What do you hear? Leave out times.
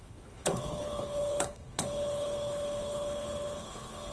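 La-Z-Boy electric recliner's power actuator motor running, driving the mechanism.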